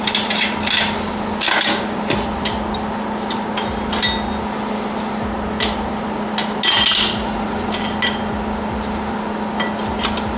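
Steel differential parts (bearing caps, bearing cups and rings) clinking and clanking as they are handled and set against the cast axle housing: scattered light metallic clicks, with two louder clatters about one and a half seconds in and again about six and a half seconds in.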